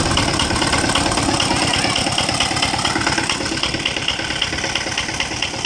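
Single-cylinder diesel engine of a two-wheel walking tractor running steadily as it pulls a trailer, with a fast chugging beat and a light regular tick, growing gradually fainter.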